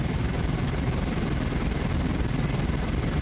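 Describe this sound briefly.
Steady drone of an aircraft in flight, heard from inside its cabin, with a thin steady high tone above it.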